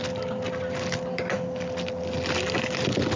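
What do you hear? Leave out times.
Plastic bag of frozen pupusas crinkling and rustling as it is handled and a pupusa is pulled out, with a few sharper clicks and knocks along the way. A steady faint hum runs underneath.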